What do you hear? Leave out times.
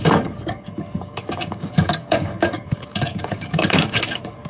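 Irregular clicks, taps and rattles of wires, plastic connectors and the plastic fluid tank being handled and pulled loose inside a fog machine's sheet-metal case.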